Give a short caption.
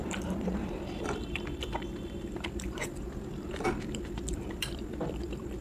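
Close-miked eating: chewing and biting food.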